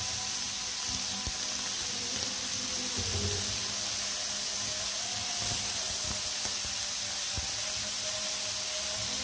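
Minced-beef kebabs frying in an oiled grill pan: a steady sizzling hiss.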